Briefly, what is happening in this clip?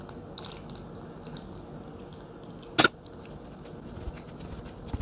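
Wire whisk stirring flour into a wet banana batter in a glass bowl: soft, irregular squelching and scraping.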